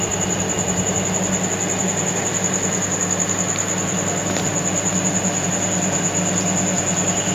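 Steady low electrical hum with a constant high-pitched whine over it, and a faint click about four seconds in.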